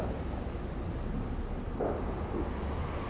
South Deering, Chicago, IL, USA - Guns of New Year 2014
Recording gun shots from neighbors to bring in the new year.